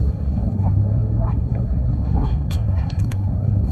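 A person drinking an iced agua de jamaica (hibiscus drink with pineapple): faint sips and swallows with small scattered clicks, over a steady low rumble in the car cabin.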